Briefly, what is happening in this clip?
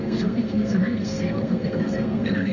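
Steady cabin drone inside an Airbus A321-200 during pushback, several low steady tones over a broad hum, with scattered light clicks.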